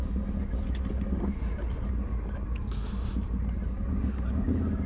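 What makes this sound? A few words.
ATV engine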